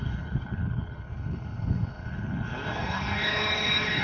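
Glow-fuel engine of a radio-controlled aerobatic model plane flying overhead, a pitched whine that rises about two seconds in and then holds steady, with gusty wind rumble on the microphone in the first half.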